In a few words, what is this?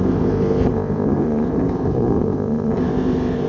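pickup exhaust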